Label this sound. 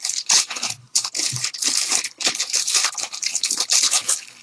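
plastic wrapper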